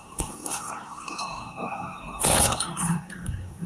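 Ignition key of a Honda Rancher ATV being turned off, with small metallic clicks and the key ring clinking. A sharp clack about two and a half seconds in is the loudest sound, followed by a few lighter clicks.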